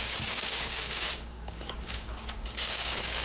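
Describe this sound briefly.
Thin black plastic carrier bag crinkling and rustling in uneven bursts as it is handled and its top gathered closed.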